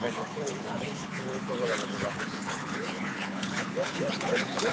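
Dog whining in a string of short calls that rise and fall in pitch, with people's voices in the background.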